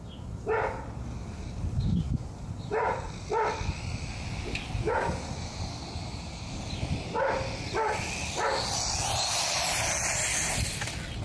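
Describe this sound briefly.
A dog barking in short bursts of one to three barks, scattered through the stretch.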